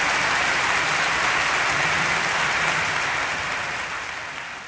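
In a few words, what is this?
audience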